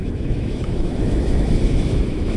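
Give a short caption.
Wind buffeting the microphone of a pole-held camera in a paraglider's airflow.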